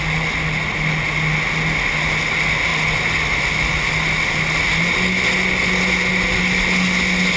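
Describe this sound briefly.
Jet ski engine running under way.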